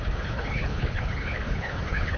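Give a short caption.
Many birds chirping in quick, short notes over a steady low rumble.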